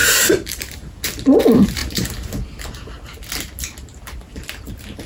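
Crinkling of a foil snack wrapper as a brownie is handled in its packet, a crackle at the start and then light rustles and small clicks, with a short vocal hum about one and a half seconds in.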